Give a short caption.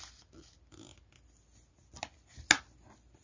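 Plastic Blu-ray case being handled and closed, with scattered sharp clicks and snaps.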